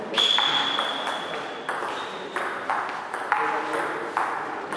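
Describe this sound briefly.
Table tennis ball clicking off the table and the players' rubber-faced paddles in quick back-and-forth strokes during play.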